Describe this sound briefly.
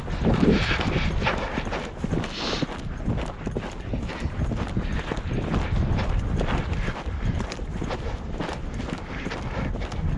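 Hoofbeats of a ridden three-year-old gelding on dry grassland: a steady run of footfalls.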